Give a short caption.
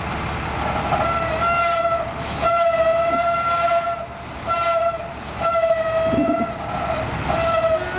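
Fendt Favorit 822 tractor running while its raised tipping trailer unloads soil. A high whistling whine comes and goes over the engine.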